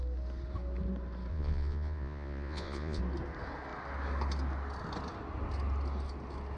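Wind buffeting a bike-mounted action camera's microphone as a Rose Soulfire downhill mountain bike rolls along a paved path. Tyre noise rises in the middle, and from about three seconds in the bike gives scattered light clicks and rattles.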